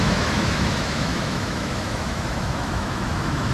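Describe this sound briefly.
Sea surf breaking and washing up a pebble beach.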